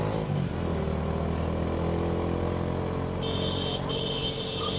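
A motor vehicle's engine running steadily. A steady high-pitched tone joins about three and a half seconds in, breaking off briefly.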